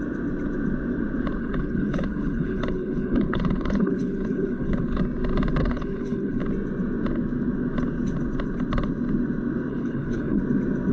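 Car driving on a wet road, heard from inside the cabin: a steady low rumble of road and engine noise with scattered small clicks and knocks.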